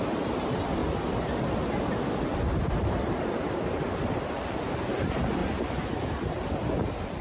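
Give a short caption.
Ocean surf breaking and washing up a sandy beach in a steady rush.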